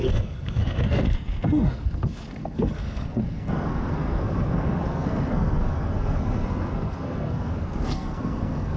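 Knocks and rubbing as a camera is handled and set in place on a fishing kayak, then a steady wash of water and wind noise as the pedal-drive kayak moves along.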